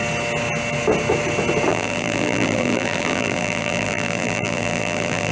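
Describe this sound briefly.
Vacuum pump of a prosthetic lamination setup running with a steady hum, pulling suction on the lamination bag.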